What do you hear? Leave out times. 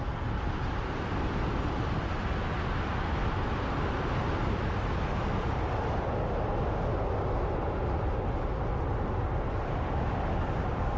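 A car driving along a paved road, its engine and tyres making a steady noise that holds even throughout.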